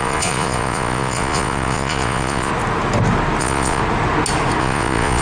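Rotary evaporator parts being handled and fitted together by hand: scattered small, irregular clicks and taps, with one duller knock a little past halfway, over a steady hiss.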